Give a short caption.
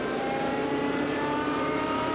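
FAE UML/HY-125VT forestry mulcher's fixed-tooth rotor spinning free off the ground, driven by its hydraulic motor, with a steady machine whine that rises slowly in pitch as the rotor comes up to speed.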